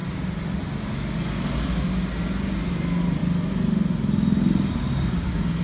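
Street traffic noise, with a motor vehicle's engine running that swells about two-thirds of the way through and then eases off.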